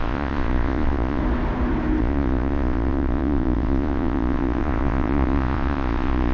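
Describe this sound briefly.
Wind buffeting a GoPro's microphone and steady rolling noise from a moving bicycle.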